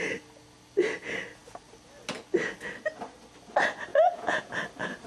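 A person laughing in several short, separate bursts.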